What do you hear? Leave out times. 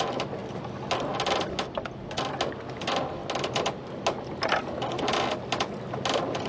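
Fishing reel being cranked, its gears and pawl giving a run of irregular mechanical clicks and whirring over a steady low hum.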